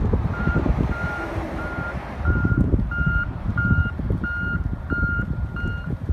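Backup alarm on a snow-removal vehicle, beeping steadily at about one and a half beeps a second. It starts about half a second in and grows louder about halfway through. Wind buffets the microphone underneath.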